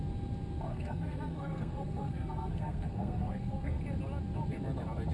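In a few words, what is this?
aircraft cockpit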